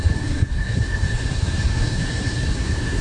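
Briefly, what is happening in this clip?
Norfolk Southern freight train approaching behind AC44C6M locomotive 4113: a steady low rumble that grows slightly louder.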